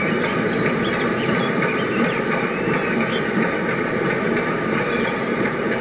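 Steady rolling noise of an N gauge model train of hopper wagons running on the track, with short high bird-like chirps over it, most of them about three and a half to four and a half seconds in.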